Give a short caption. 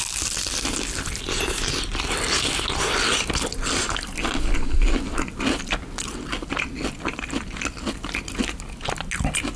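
Bites into the crisp breading of BBQ Golden Olive fried chicken and chews.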